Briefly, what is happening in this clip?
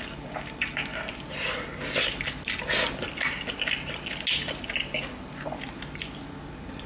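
A person chewing and biting into seafood boil.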